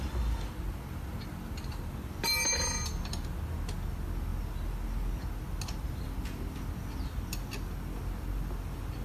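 A three-jaw gear puller being worked on a tapered roller bearing: faint scattered metal clicks as its forcing screw is turned, and one loud ringing metal clink about two and a half seconds in.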